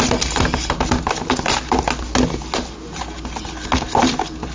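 Fingers pinching and kneading slime in a plastic tub, giving a rapid, irregular run of small clicks and squelches that thins out toward the end.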